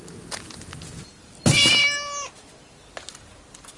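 A cat meows once, a single drawn-out meow of under a second, about one and a half seconds in. It starts suddenly with a thump, holds one pitch and dips slightly as it ends.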